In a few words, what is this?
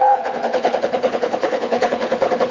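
steam train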